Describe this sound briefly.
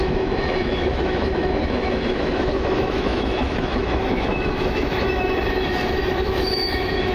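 Freight train's tank cars and boxcars rolling past at steady speed, steel wheels running on the rails.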